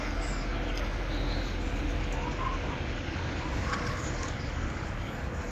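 Railway station ambience: a steady low rumble and hum with a constant faint tone, and a few faint bird chirps.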